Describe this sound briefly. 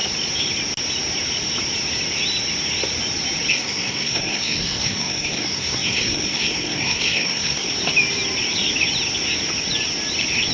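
Dry-savanna ambience.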